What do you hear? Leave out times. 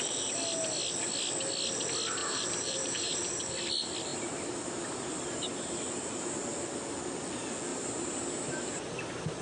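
Insects singing.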